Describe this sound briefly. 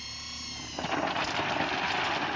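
A loader bucket of rounded river rock is tipped onto plastic water-storage crates.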